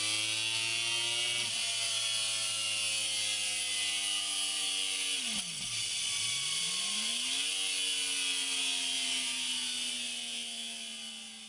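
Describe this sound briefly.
Yamaha YZF R1's inline-four engine, first revved in a few quick blips.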